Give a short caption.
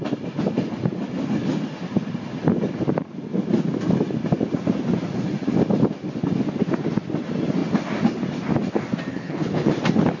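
CityNightLine coach running on the track, heard from aboard: a steady rumble with wheels clicking over rail joints.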